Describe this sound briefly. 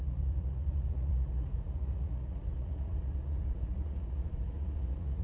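Car driving slowly, heard inside the cabin: a steady low rumble of engine and tyres, with the engine tone shifting a little in pitch.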